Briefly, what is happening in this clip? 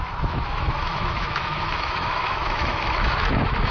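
Electric drive motor and gearbox of a 1/14 scale RC tipper truck whining as it drives, the whine rising in pitch as it speeds up, over wind buffeting the microphone.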